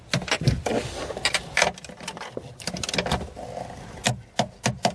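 Ratcheting torque wrench clicking in quick, irregular runs as it tightens the rear shock-mount nuts.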